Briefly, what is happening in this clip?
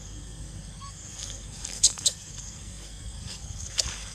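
Dry fallen leaves crackling in a few short sharp snaps, about four, as macaques move on the leaf litter, over a low steady rumble.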